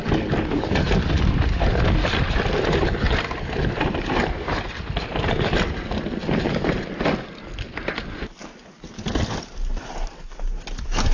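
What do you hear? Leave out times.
Mountain bike riding down a rocky dirt downhill trail, with tyres, chain and suspension rattling and clattering constantly over rocks, under wind rushing on the bike-mounted camera's microphone.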